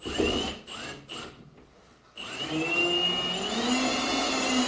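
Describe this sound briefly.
Cordless drill driving screws into the wall. It gives a few short trigger bursts.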